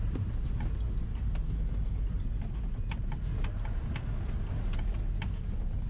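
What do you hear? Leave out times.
UAZ Bukhanka van driving over a rutted, slushy dirt road, heard from inside the cab: a steady low engine and road rumble with frequent clicks and knocks from the body over the bumps.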